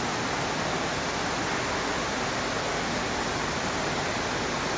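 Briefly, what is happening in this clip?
Maize flour mill machinery running: a steady, unbroken rushing din from the roller mills, fans and pneumatic conveying, with a faint steady whine.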